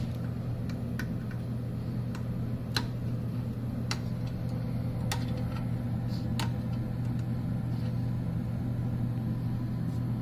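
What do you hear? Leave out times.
Steady low machine hum, with about five light clicks or taps spread through it.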